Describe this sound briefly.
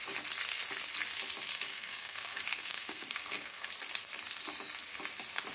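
Sliced onions, garlic and dried red chillies sizzling in hot oil in a nonstick kadai as a spatula stirs them, with a steady hiss and many small scrapes against the pan.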